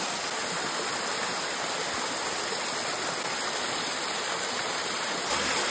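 Waterfall: steady rushing water, a little louder in the last half-second.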